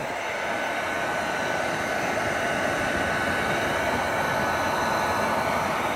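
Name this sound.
heat gun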